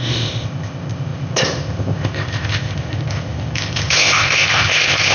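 A single sharp clink about one and a half seconds in. From about four seconds in comes a fast, dense rattle of ice being shaken in a stainless steel cocktail shaker to chill the drink.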